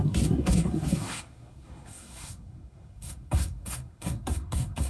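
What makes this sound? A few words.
paintbrush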